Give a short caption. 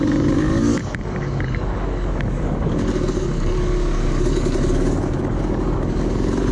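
Dirt bike engine running under way, revving up and easing off several times as the throttle is worked.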